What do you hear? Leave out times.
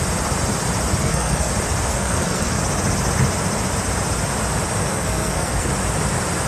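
Steady rush of a shallow, rocky river running over riffles, with a constant chorus of insects and wind buffeting the microphone in the low end.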